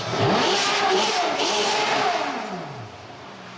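Ferrari engine revving: a quick rise in pitch early on, then a long fall back down to a steady idle at a lower level.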